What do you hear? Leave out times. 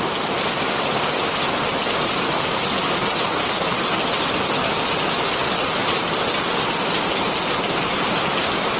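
A steady, even hiss that does not change throughout.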